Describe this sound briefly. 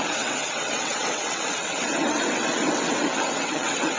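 Kortex KTX-R5D electric pressure washer running, its high-pressure jet spraying a car tyre and plastic wheel cover.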